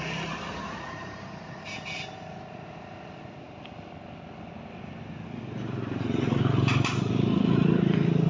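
A sendaren kite hummer droning in the wind, a low, snoring buzz that swells loud about five and a half seconds in and fades again near the end.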